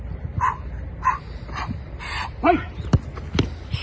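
A football kicked hard, a single sharp thud a little over three seconds in, followed about half a second later by a softer thud as the goalkeeper dives at the shot. Before the kick come four short calls, which the tagger took for a dog barking.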